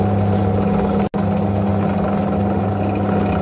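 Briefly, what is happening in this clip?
Bench pillar drill motor running steadily with an exhaust valve spinning in its chuck, while a knife blade scrapes carbon off the valve head. The drill's hum holds a constant pitch throughout.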